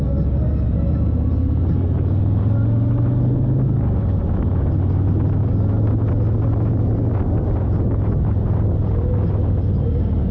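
Motorcycle engine running steadily while riding, with wind buffeting the microphone; the engine note drops slightly about three and a half seconds in.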